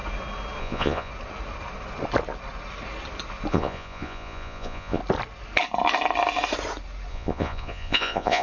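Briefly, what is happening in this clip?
Slurping and sucking of liquid from cups held to the lips.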